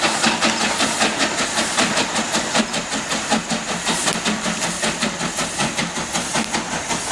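LMS 3F 'Jinty' 0-6-0T steam tank engine 47279 working past with a train of coaches: a steady rhythmic beat of exhaust and rolling wheels with hiss, and two sharp clicks about four and six seconds in.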